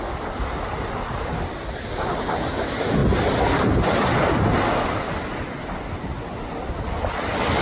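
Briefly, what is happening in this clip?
Sea waves breaking and washing over a rocky shore.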